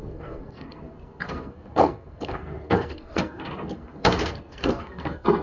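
Footsteps knocking on a wooden plank walkway: a string of uneven thuds about half a second apart, starting about one and a half seconds in.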